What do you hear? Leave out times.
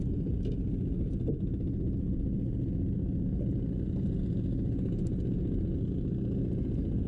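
Boat engine running steadily with a low, even drone, with a few faint clicks of fishing tackle being handled.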